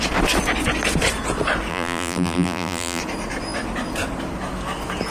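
Dog panting close by in quick breaths, loudest in the first second, with two short rising whines about two and a half seconds in.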